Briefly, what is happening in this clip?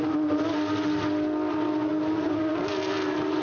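Porsche 911 GT3 Cup race cars' flat-six engines running at high revs, a continuous steady drone with cars passing by.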